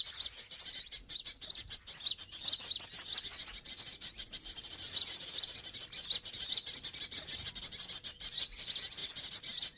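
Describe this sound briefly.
Sunbird lure-call recording: dense, rapid high-pitched chirping and twittering that runs almost without pause.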